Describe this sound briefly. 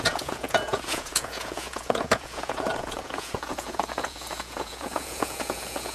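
Pressure lantern being lit: scattered clicks and taps of the lantern's metal parts being handled while it is primed and its valve worked.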